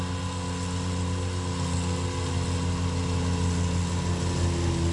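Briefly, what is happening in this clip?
Compact tractor engine running steadily at working speed, its pitch shifting slightly as the machine, fitted with a front snowblower, clears snow.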